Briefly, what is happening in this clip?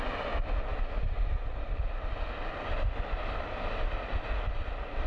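Small metal-melting furnace running, a steady loud rushing noise with a low rumble from its forced-draught fire, with copper and bronze ingots melting inside.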